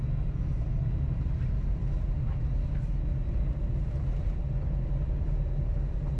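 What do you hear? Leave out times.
Airbus A321 cabin noise at a front window seat: a loud, steady rumble of the jet engines and rolling gear as the airliner moves along the ground after landing.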